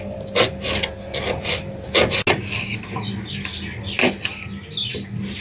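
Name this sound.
knife chopping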